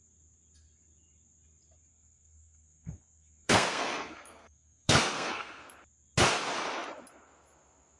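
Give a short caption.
Four 9mm shots from a CZ P-01 pistol, the first fired double action.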